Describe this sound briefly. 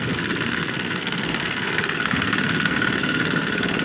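Single-cylinder diesel engine of a two-wheel walking tractor running steadily under load, hauling a sack-laden trailer through deep mud.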